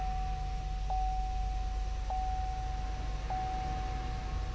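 Dashboard warning chime of a 2015 Chevrolet Suburban, a single steady tone struck anew about every 1.2 seconds, four times, the last fading out near the end, over the low hum of the engine just started. The chime goes with the 'Oil Life 13% Remaining' message on the cluster.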